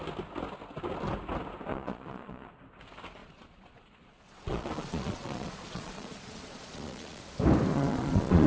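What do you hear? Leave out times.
Rain falling and splashing on surfaces, with rolls of thunder.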